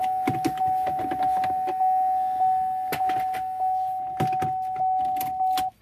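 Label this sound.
car warning chime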